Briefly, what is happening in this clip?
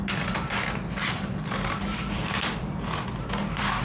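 Scissors snipping through a sheet of paper in a run of short, irregular cuts.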